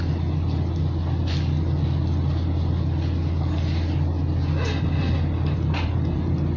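Steady low hum of an electric standing fan running, with a few light clicks of a plastic spoon against a food container.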